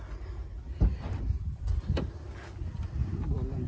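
Low rumbling wind and handling noise on the microphone, with two sharp knocks, about a second in and just after two seconds, and a faint voice near the end.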